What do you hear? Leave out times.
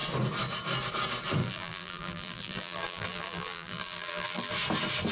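Nylon brush scrubbing a rusty steel valve cover in quick back-and-forth strokes.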